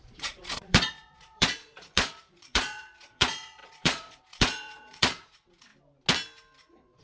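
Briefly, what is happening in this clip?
A timed cowboy action shooting stage.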